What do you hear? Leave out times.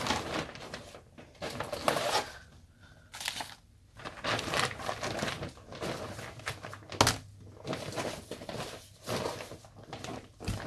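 A shopping bag rustling as skeins of yarn are handled and packed into it.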